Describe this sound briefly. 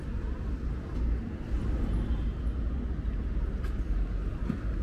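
City street traffic.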